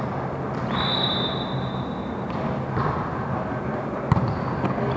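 Reverberant gym ambience during a volleyball match, with a high, steady tone lasting about a second and a half starting about a second in, and one sharp smack of a ball about four seconds in.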